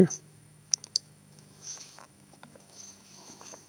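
Two sharp, faint clicks about a second in, from a computer mouse clicked to switch the stream's camera feed, followed by a few fainter ticks over near-silent room tone.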